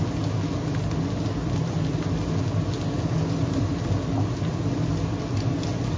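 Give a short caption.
Omelette frying in oil in a nonstick pan: a steady sizzle with fine crackles, over a low steady hum.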